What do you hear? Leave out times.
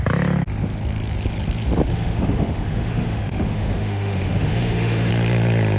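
Quad ATV engines revving and running hard across several short clips, rising and falling in pitch.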